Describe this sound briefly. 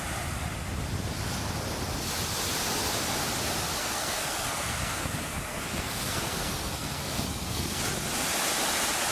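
Small waves breaking and washing up a pebble beach.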